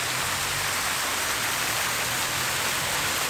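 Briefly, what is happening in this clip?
Fountain water splashing steadily.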